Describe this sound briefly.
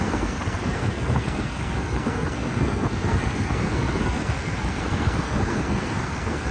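Strong wind buffeting the microphone over the steady wash of surf breaking on the shore.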